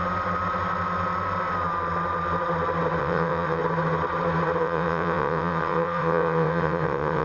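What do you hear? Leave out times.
Motors and propellers of the drone carrying the camera, running steadily in flight.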